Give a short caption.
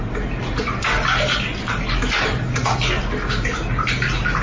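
A cat pawing and splashing water in a stainless steel kitchen sink: irregular small splashes.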